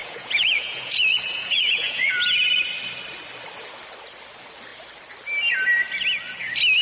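Birds chirping over a steady outdoor hiss, a nature ambience. The chirps come in quick clusters, then thin out, and pick up again about five seconds in.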